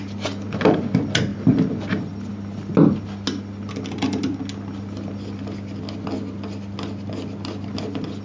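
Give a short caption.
Small clicks and scrapes of a screwdriver working a terminal screw on a metal-plated dimmer switch while the switch is handled.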